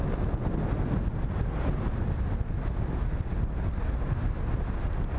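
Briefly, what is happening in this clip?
Wind buffeting the microphone of a camera on a bicycle coasting fast downhill: a loud, steady low rumble.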